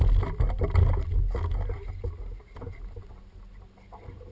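Low rumble with irregular knocks and rattles from a small aluminium fishing boat and the gear on it as an angler fights a fish on a bent spinning rod; loud for about two seconds, then quieter.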